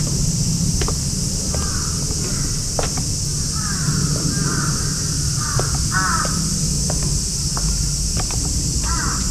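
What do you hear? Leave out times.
Crows cawing in runs of several calls again and again, over a steady high hiss and a low hum.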